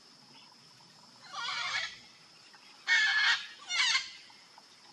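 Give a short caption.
Red-and-green macaw giving loud, harsh squawks, about twenty calls, often in quick pairs. A steady high thin tone runs underneath.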